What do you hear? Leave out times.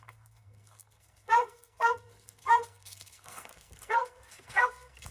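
A dog barking repeatedly.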